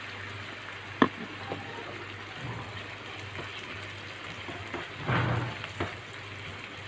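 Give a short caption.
Sliced onions sizzling steadily in hot oil in a frying pan as a wooden spatula stirs them.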